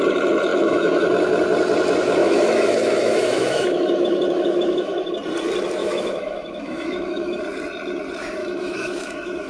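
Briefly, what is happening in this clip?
1:16 RC King Tiger tank with metal tracks and metal gearbox driving over forest ground: a steady mechanical running sound, with the model's onboard sound unit playing simulated engine noise that steps up and down in level as it drives and stops.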